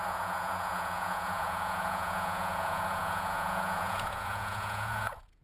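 Multirotor camera drone's motors and propellers running steadily as it descends and lands, then cutting off abruptly about four and a half seconds in, followed by a brief short noise.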